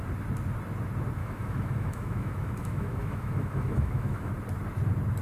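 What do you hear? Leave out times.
A steady low rumble of background noise with a faint hum, and a few faint, sharp clicks scattered through it.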